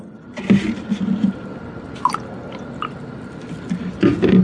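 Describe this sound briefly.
Coffee poured into a tall ceramic mug in splashing pours, with knocks and clunks of the pot and mug in between.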